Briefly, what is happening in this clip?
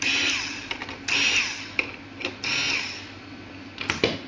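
Scattered sharp clicks and handling noise as fingers unplug wire and ribbon-cable connectors from a projector's main circuit board.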